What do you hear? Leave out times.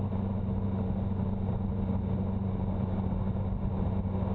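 Motorcycle engine running at cruising speed under wind and road rush.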